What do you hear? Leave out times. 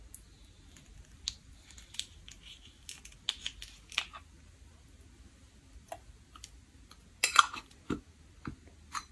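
Slime being squished and worked by hand, giving faint scattered clicks and small pops.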